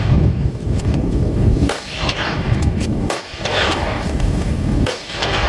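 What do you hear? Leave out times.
Military centrefire rifles firing in rapid-fire competition: six sharp cracks at irregular intervals, each trailing off in a rolling echo.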